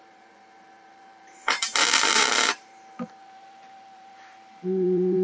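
A loud burst of hissing noise lasting about a second, starting about one and a half seconds in, over a faint steady electrical hum. Near the end a steady, even-pitched tone starts and holds level.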